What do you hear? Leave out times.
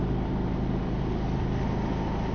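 Car engine and tyre noise as the car drives slowly along a narrow paved road, with a steady low engine hum.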